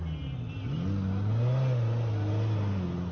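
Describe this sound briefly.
Daihatsu Feroza's 16-valve four-cylinder engine revving up and falling back again and again under load as the 4x4 climbs and crosses steep dirt mounds.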